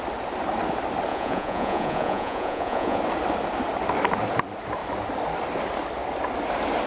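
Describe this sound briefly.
River water rushing steadily over a shallow bed.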